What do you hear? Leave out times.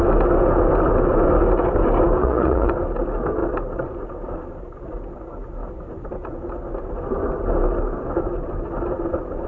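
Wind buffeting a camera mounted on a flying box kite, a steady rush that swells and eases in gusts.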